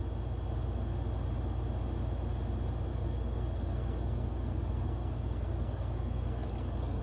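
Steady low machine hum with a faint, thin high-pitched whine, constant throughout.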